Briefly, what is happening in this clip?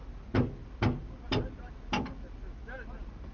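A motorhome being driven off a jack.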